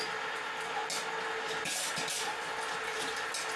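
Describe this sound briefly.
Popcorn kernels popping in the kettles of two small countertop popcorn machines: scattered, irregular sharp pops over the steady hum of the machines running.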